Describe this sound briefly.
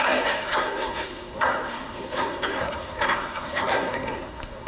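Irregular metallic clinks, rattles and scrapes of snowplow spring hardware being handled: steel coil springs, eye bolts, nuts and washers, with nuts threaded on by hand and a few short rings of metal.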